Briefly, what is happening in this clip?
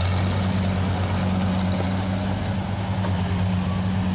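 The engine of a 1961 Bantam T-350 cable excavator runs hard through repeated digging cycles.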